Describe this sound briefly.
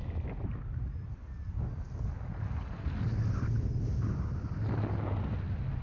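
Airflow buffeting the action camera's microphone during a tandem paraglider flight: a steady low rumble that swells and eases with the gusts.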